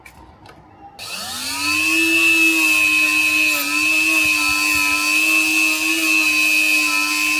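A few light clicks, then an rdm rotary tool fitted with a small wire brush switches on about a second in, spins up and runs at a steady high whine. The pitch dips slightly now and then as the brush is worked against the freshly cast iron Benchy to clean off the mould grit.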